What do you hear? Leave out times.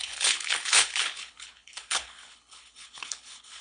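A plastic water bottle being handled: scattered clicks and knocks.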